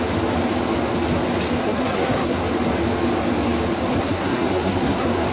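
Steady machine hum that does not change, with a low drone and a couple of fixed tones above it.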